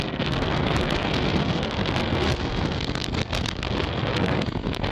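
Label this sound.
wind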